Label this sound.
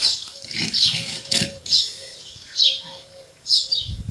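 bird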